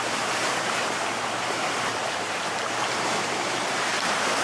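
Steady wind and choppy lake water washing, an even rushing hiss.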